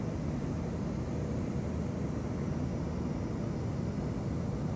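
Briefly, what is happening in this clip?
Steady engine and airflow noise inside the cabin of an Embraer ERJ145 climbing out after departure, from its rear-mounted Rolls-Royce AE3007 turbofans. It is a deep, even rush with a faint steady tone above it.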